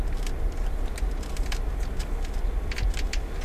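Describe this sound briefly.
Handling noise on a hand-held camera: a steady low rumble with many scattered clicks and crackles.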